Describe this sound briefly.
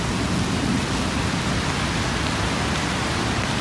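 Steady light rain falling, an even hiss.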